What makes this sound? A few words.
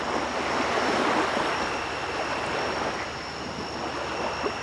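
ocean waves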